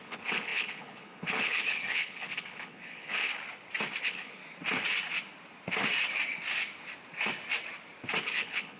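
Garden trampoline in use: the mat and springs sounding with each bounce, a short sharp hit about once a second, in an uneven rhythm.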